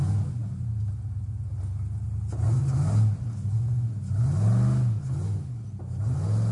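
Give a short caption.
Off-road rock-crawler engine revved in short bursts, its pitch rising and falling several times as the rig works slowly over boulders.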